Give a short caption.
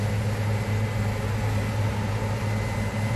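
Case IH 7230 Axial-Flow combine harvester running steadily while harvesting barley.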